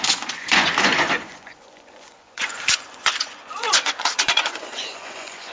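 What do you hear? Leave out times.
Kick scooter wipeouts.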